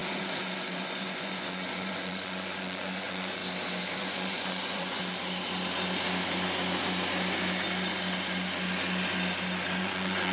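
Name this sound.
diesel mower engine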